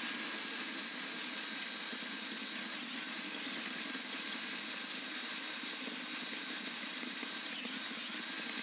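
Bosch cordless drill kicking in at the very start and running steadily without a break, its twist bit boring through a thin galvanized steel plate to enlarge a hole.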